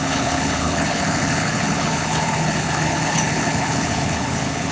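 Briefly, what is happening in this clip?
Massey Ferguson 6465 tractor's four-cylinder diesel engine running steadily under load while pulling a reversible plough through the soil.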